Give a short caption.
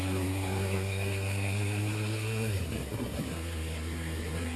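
Kawasaki Z1000's inline-four engine running at low speed through tight turns, its pitch rising and falling with the throttle, with wind rushing over the microphone.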